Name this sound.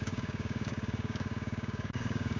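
motorcycle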